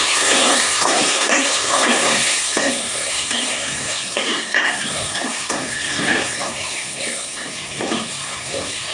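A slotted metal spatula stirring and scraping vegetables frying in a metal pot, with a steady sizzle under repeated irregular scrapes and clinks of metal on metal. The sharpest clinks come about one and a half seconds in and about halfway through.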